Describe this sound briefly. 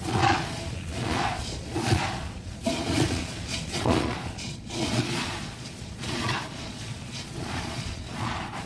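Steel spoon mixing dry puffed rice in a metal pot.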